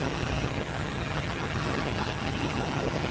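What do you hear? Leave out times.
Longtail boat engine running steadily under way, with a steady rush of wind and water.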